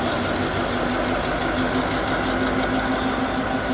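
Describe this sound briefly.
Diesel locomotive engine running steadily.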